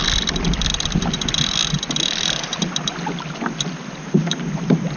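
Water lapping against a kayak hull with wind on the microphone, and scattered small clicks and a few short knocks from gear handling on the boat.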